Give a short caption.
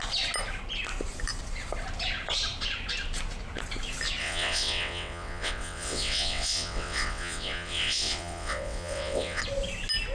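Rolling pin rolling out dough on a round board in repeated strokes.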